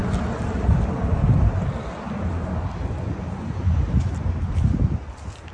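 Wind buffeting a phone microphone outdoors, a low rumble that swells in uneven gusts.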